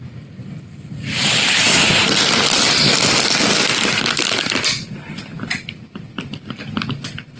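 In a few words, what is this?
rustling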